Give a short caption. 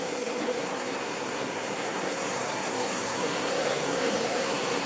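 Hoover TurboScrub carpet washer switching on and running steadily while it shampoos a rug, its motor holding one steady tone over the suction noise.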